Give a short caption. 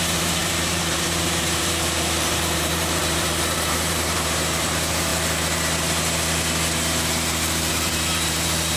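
Band sawmill machinery running steadily between cuts, a constant low hum with several steady tones.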